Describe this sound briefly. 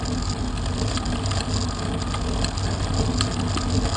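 Road bike riding along a lane, heard from a bike-mounted camera: steady wind rumble on the microphone mixed with tyre noise on rough tarmac.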